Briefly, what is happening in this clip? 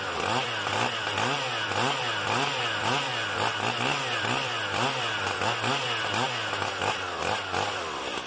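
STIHL MS 880 two-stroke chainsaw running out of the wood.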